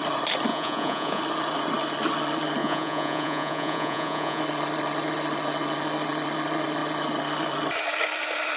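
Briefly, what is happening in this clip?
A steady mechanical hum of a running motor, with several short bursts of tapping and scraping as patterns are pressed and knocked into moulding sand with a metal tool.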